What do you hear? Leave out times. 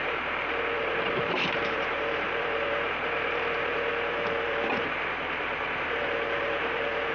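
Iveco crane truck's engine and hydraulic pump running with a steady whine, broken by about half a dozen sharp cracks and clanks as the orange-peel grab works over a scrapped car.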